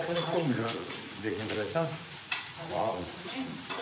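Fish frying in a pan, sizzling, with a couple of sharp utensil clinks as it is stirred.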